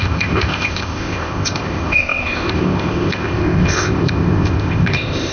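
Eating noodles from a clay pot: scattered light clicks of wooden chopsticks against the pot, over a steady low hum.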